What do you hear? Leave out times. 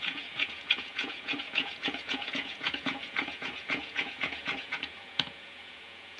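A spoon stirring a gel-and-oil mixture in a small plastic bowl.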